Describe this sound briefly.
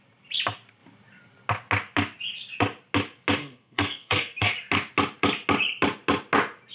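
A hammer knocking on a wooden lid set on top of a hollow palm-log bee hive.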